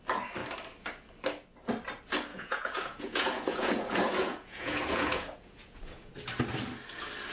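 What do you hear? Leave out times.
Off-camera clattering and rattling of kitchen utensils as someone rummages for a rubber spatula, in an irregular run of knocks and rustles.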